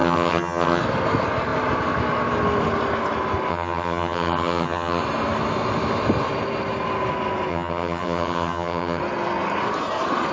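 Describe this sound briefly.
Sur-Ron electric dirt bike riding, its electric motor whining in tones that rise and fall with speed, over steady tyre and wind noise.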